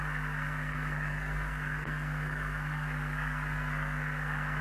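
Hiss of an open AM CB radio channel between transmissions, recorded on tape, over a steady low mains-type hum, with one sharp click about two seconds in.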